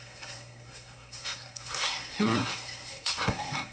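A man drinking from a large jug, faint for the first two seconds. Then a short voiced sigh about two and a half seconds in, followed by a couple of wet lip smacks near the end.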